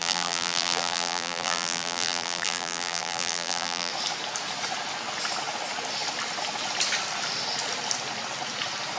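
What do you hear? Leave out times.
Steady rushing outdoor background noise, with faint short high chirps scattered through it.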